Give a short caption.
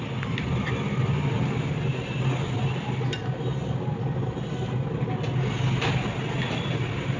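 A steady low mechanical drone runs throughout, with a few sharp taps of a kitchen knife on a plastic chopping board as sausages are sliced.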